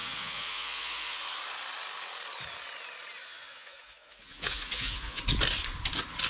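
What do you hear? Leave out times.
Electric power tool running steadily.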